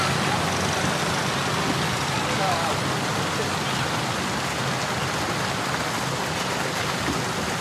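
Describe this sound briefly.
Several bumper boats running on a pool: a steady motor hum mixed with splashing water.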